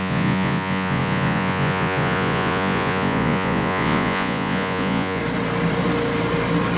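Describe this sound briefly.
John Deere TRS27 two-stage snowblower's small single-cylinder engine running steadily under load as the auger chews through deep, heavy wet snow and throws it from the chute.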